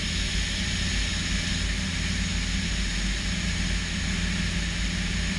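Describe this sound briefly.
Balerit ultralight's pusher engine and propeller running steadily in flight, heard close up from a camera mounted under the wing.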